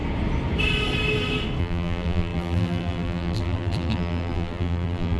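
A vehicle horn sounds once, for just under a second, about half a second in, over a steady low traffic rumble. A few small metal clicks come from a Hero motorcycle lock being worked by hand.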